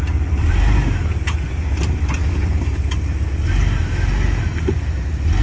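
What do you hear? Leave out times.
Jeep Wrangler TJ's engine running at crawling speed as it picks its way over a rock garden, its sound rising and falling several times, with a low rumble of wind on the microphone.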